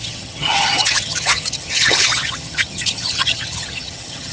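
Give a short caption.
Pond water splashing and trickling around a landing net as a hooked crucian carp is netted and lifted out, in a few short splashes with drips between.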